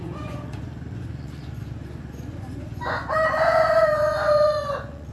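A rooster crowing once: a single call of about two seconds, starting about three seconds in, held on one pitch and dropping at the end.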